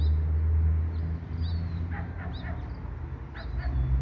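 A few short, high animal cries, spaced over the second half, over a steady low rumble.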